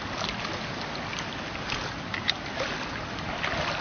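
Small waves lapping against a stony shoreline, with wind on the microphone. A few faint, short clicks sound through it.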